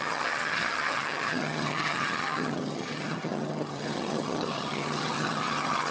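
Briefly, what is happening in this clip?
Small four-cylinder engine and propeller of a high-wing WWII liaison light plane running at taxi power as it taxis.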